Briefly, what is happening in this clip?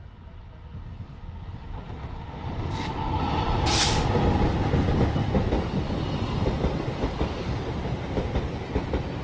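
Train passing close by on the line through a station.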